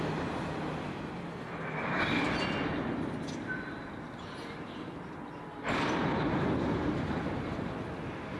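Empty coal hopper wagons rolling across a steel girder railway bridge: a continuous rolling noise of wheels on rail. It jumps suddenly louder about five and a half seconds in and fades away at the end.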